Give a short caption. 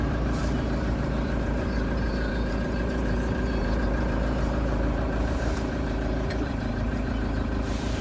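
Toyota Hilux four-cylinder turbo-diesel idling steadily, heard from inside the cab, with the air-conditioning fan blowing.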